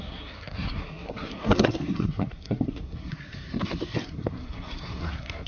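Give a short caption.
Sea water lapping and slapping against a kayak hull, with wind buffeting the microphone: a steady low rumble broken by irregular knocks and splashes.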